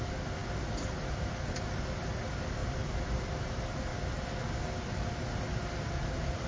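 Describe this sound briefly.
Steady cockpit noise of a Bombardier Challenger 350 jet: a dense low rumble of airflow and engines with a few steady hums. A few light clicks sound through it.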